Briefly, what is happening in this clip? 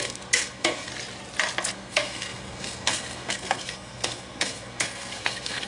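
A hand tossing sliced cucumbers and onions coated in dressing in a bowl.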